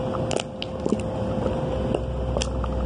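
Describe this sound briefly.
Scattered small clicks and crackles of a plastic glue bottle being squeezed and handled over a plastic bowl.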